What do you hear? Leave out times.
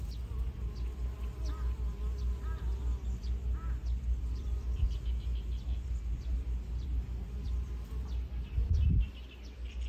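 Wind buffeting the microphone in a pulsing low rumble, with short high bird chirps scattered throughout.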